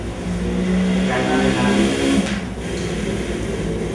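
A motor vehicle's engine that swells for about two seconds in the middle and then fades, over a steady low hum.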